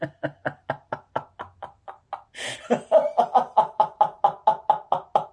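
A man laughing in a long run of rapid 'ha' bursts, about five a second, as a villain's cackle. About two and a half seconds in there is a sharp breath, then a second, louder and higher-pitched run of laughter.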